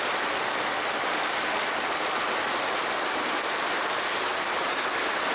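Loud, steady din of a large street crowd in a procession.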